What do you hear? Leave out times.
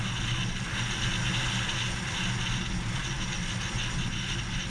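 Vehicle driving on a gravel dirt road: a steady rumble of engine and tyres.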